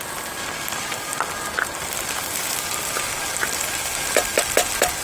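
Minced beef and tomato sauce sizzling steadily in a frying pan on a Trangia storm cooker. Near the end come about six sharp taps in quick succession.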